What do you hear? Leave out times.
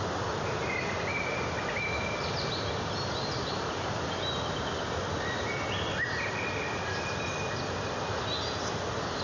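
Steady rush of a waterfall with many birds singing over it: short chirps and a few held whistling notes throughout.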